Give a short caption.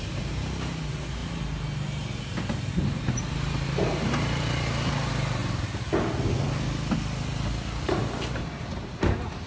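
A vehicle engine idling steadily.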